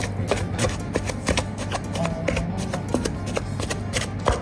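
Pestle pounding a sticky paste of minced beef, garlic, salt and sticky rice in a mortar, dull strikes at about two or three a second.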